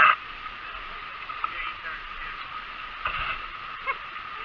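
A voice trails off at the very start, then near quiet: a faint steady hiss with a few faint, short sounds.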